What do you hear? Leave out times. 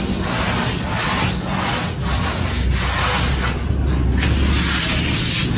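Cloth duster wiping chalk off a blackboard in repeated rubbing strokes.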